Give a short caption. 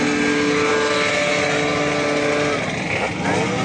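Two-stroke racing scooter engine running at a steady pitch.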